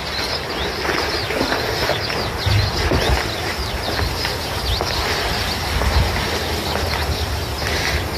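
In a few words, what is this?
birds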